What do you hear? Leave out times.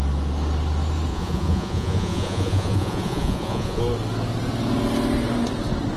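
Engine and road noise heard from inside the cab of a moving vehicle.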